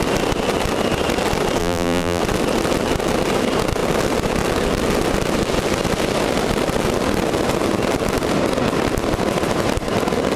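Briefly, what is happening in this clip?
Fireworks going off in a dense, continuous barrage at close range: an unbroken loud crackle of rapid bursts.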